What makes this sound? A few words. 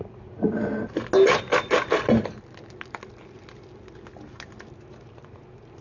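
pot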